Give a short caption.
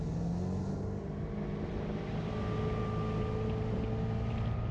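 Sterndrive boat engine driving an Alpha One outdrive, accelerating hard from idle.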